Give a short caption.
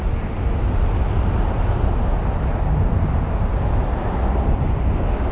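Steady road noise of a car driving along a city street: a continuous low rumble of tyres and engines with no distinct single events.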